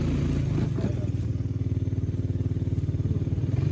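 Side-by-side UTV engine running and pulling under load, towing a stuck riding mower over a log; its note changes and pulses harder from about a second in, with a knock at that moment.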